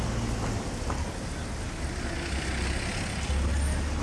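Street ambience with a low rumble that swells to its loudest about three and a half seconds in.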